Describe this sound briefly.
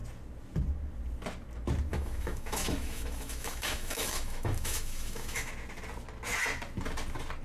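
Baseball card packs being torn open and their wrappers crinkled by hands in nitrile gloves, after a cardboard card box is opened.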